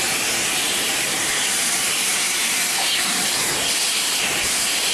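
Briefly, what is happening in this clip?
Small vacuum running steadily through a crevice nozzle, drawing loose cut thread fluff off stitch-erased embroidery.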